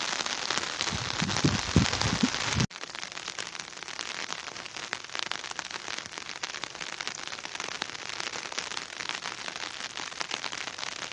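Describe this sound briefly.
Steady rain falling, a dense patter of drops.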